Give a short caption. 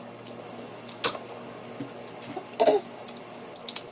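Boiled snow crab leg shells being cracked and snapped apart by hand: scattered sharp clicks and crackles.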